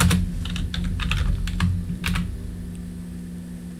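Computer keyboard typing, faint: a short run of keystrokes over the first two seconds or so, then a pause with only a low steady hum.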